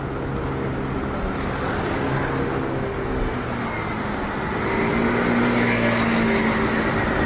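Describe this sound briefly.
Street traffic.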